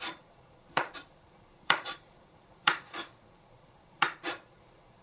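Chef's knife slicing konnyaku on a cutting board: five cuts about a second apart, each a sharp knock of the blade on the board followed by a lighter second knock.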